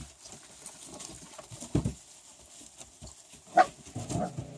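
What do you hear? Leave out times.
Four-week-old Rottweiler puppies whimpering.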